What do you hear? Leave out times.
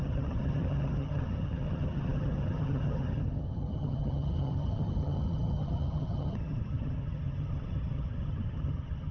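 Wind buffeting the microphone of a motor scooter riding at road speed, over a steady rumble of engine and tyres and a faint high whine. The sound jumps abruptly in level and character several times.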